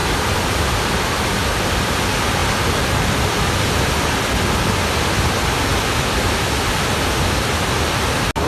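Steady rushing of a large waterfall and rapids, water pouring over many rock ledges in an even, unbroken roar. It cuts out for an instant near the end.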